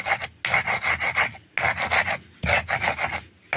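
Garlic cloves being ground between a flat stone slab and a hand-held grinding stone (a Nepali silauto and lohoro): a gritty rasp of stone rubbing on stone, in back-and-forth strokes about one a second.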